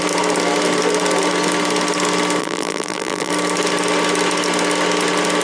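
Steady mechanical whirring with a constant hum from an old home-movie film mechanism running, with a couple of faint clicks.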